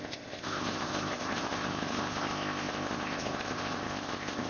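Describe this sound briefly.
Instant ramen noodles cooking in a pan of boiling water.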